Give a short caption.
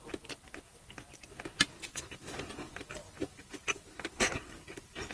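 Close-miked chewing with the mouth closed: soft, irregular wet clicks and smacks from a mouthful of oden fish cake and fried instant noodles.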